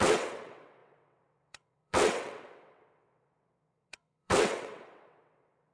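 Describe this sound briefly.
A 7.5-inch-barrelled AR-15 firing 5.56 NATO M193 55-grain FMJ rounds.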